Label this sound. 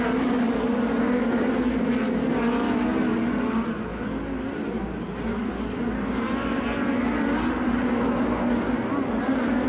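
race car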